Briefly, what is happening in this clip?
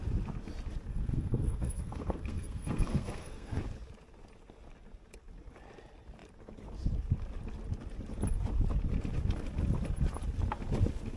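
Mountain bike descending a rough trail.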